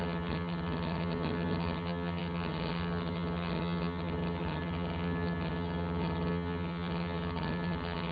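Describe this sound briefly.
Steady low electrical hum with its many overtones and nothing else: mains hum on the audio line, with no arena sound coming through.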